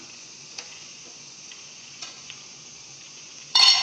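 Water boiling in a steel pot of noodles, a faint steady hiss. Near the end a glass pot lid with a steel rim is set on the pot with a loud, ringing metallic clatter.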